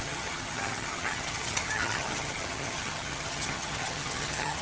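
Steady low rumbling noise, with faint distant voices calling now and then.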